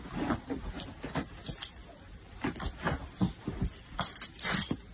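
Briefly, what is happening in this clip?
Light metallic jingling with scattered clicks and knocks.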